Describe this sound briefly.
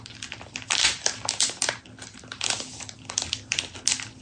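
Crinkling and rustling of an album's pocket page as a puffy handmade card is pushed and worked into it, in irregular crackles.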